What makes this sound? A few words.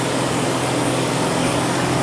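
tractor engine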